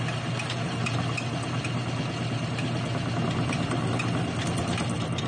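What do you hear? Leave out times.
Metal lathe running steadily as the cutting tool takes a turning cut along a steel snowblower shaft, with faint scattered ticks.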